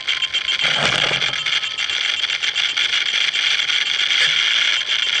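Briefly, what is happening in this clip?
Clicks and rattles as the RC helicopter is handled on the ground.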